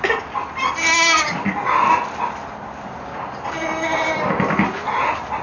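Katahdin sheep bleating, a ewe with her newborn lambs: two loud, wavering bleats, about half a second in and about three and a half seconds in, with softer calls between.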